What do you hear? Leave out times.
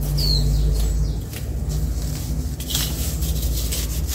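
Scattered rustling and scraping clicks of hands working in garden soil and plants, with a small bird giving a few short rising chirps.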